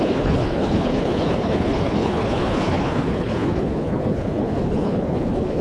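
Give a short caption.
Wind buffeting the microphone over the rush of breaking surf.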